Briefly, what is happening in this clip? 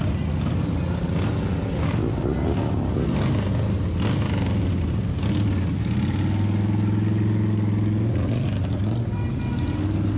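A parade of large cruiser and touring motorcycles, trikes among them, riding past one after another, their engines running on without a break.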